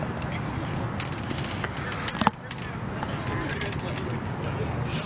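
Open-air soccer field ambience: a steady low rumble, with faint distant players' voices and one short sharp knock just under two and a half seconds in.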